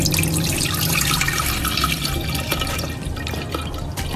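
Fresh orange juice trickling and dripping through a wire-mesh strainer as the pulp is pressed with a spatula, with a steady low hum underneath.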